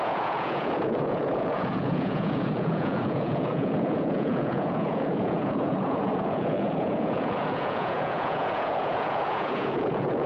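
Jet aircraft engines running on a carrier flight deck during catapult launches, a steady loud noise with no break.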